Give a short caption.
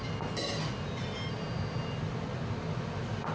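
A ceramic plate being handled, with two faint clinks and a few short brushing noises over a steady low hum of room tone.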